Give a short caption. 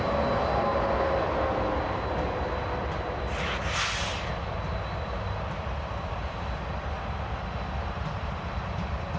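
Norfolk Southern diesel locomotives hauling a double-stack container train past, their engines running under a continuous low rumble of wheels on rail.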